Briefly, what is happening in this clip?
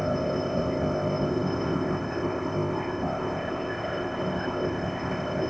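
Jerusalem Light Rail tram running, heard from aboard: a steady rumble of wheels on the track, with a motor whine rising slowly in pitch as it picks up speed.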